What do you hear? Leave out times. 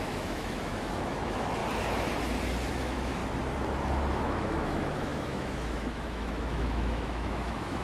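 Busy city road traffic.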